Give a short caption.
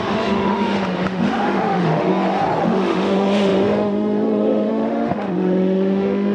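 Lancia Delta HF Integrale Group A rally car's turbocharged four-cylinder engine running hard on a tarmac stage.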